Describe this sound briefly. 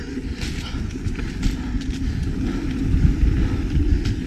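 Mountain bike rolling along a dirt forest singletrack: a steady rumble of tyres and wind over the action camera's microphone, with occasional sharp clicks and rattles from the bike.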